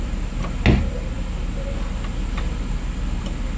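Small metallic ticks from a door window crank being slid onto its shaft and its set screw tightened, with one sharp click about half a second in.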